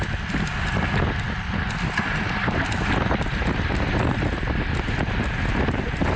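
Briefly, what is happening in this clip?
Wind buffeting the microphone of a camera on a bicycle riding at race speed: a steady, loud rumble.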